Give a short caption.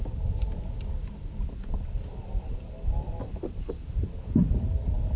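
Water splashing and sloshing around a landing net at a boat's side.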